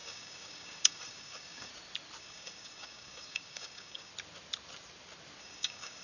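Sparse, irregular clicks and smacks of eating raw shrimp: chewing and handling the shrimp with the fingers, with one sharper click about half a second in.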